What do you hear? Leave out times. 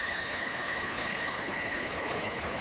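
Airbus A310 twin-engine jet at high power on the runway, most likely during its takeoff roll.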